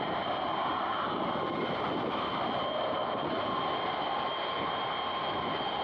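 Airbus A330's turbofan jet engines running steadily at low power as the airliner taxis, a constant high whine over a rushing noise. The whine sets in abruptly just after the start.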